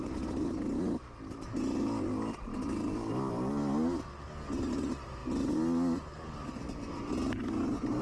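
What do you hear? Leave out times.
Yamaha YZ125X 125 cc two-stroke dirt bike engine under hard riding, revs climbing and falling again and again as the throttle is worked, with short drops each time it is shut off.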